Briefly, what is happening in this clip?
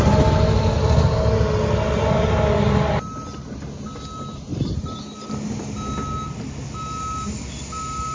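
A heavy machine's engine runs loud under load with a slowly rising whine.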